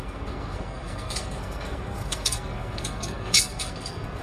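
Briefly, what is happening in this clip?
Heavy diesel log truck idling while parked, a steady low rumble.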